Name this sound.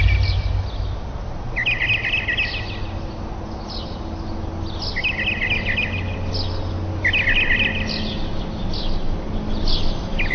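bird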